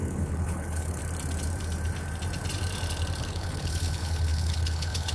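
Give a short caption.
A pair of New York, Susquehanna & Western diesel locomotives with a covered hopper between them approaching at low speed, their engines droning low and growing steadily louder.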